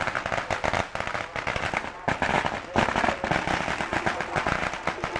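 A long string of firecrackers hung from a bamboo pole going off in a rapid, continuous crackle of pops, with one or two brief lulls.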